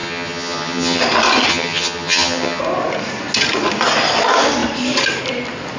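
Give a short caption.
Steel ladle stirring chicken gravy in an aluminium pressure cooker: wet scraping swishes, with several sharp clinks as the ladle knocks against the pot's sides.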